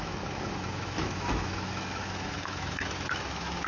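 Street traffic: motor vehicle engines idling and running close by, a steady low rumble.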